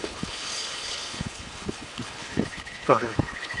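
Handling noise: scattered light clicks, knocks and rustling as multimeter test leads and the camera are handled, with a brief mumbled voice a little after three seconds in and a faint steady high tone near the end.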